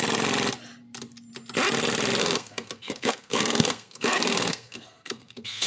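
Impact wrench running lug nuts down onto the wheel in a series of short, loud hammering bursts, about six of them, each under a second long.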